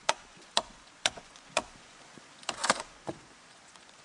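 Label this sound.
log splitting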